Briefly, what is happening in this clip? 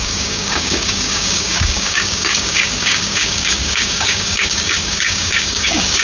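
Beef steak and asparagus sizzling on a hot flat-top griddle.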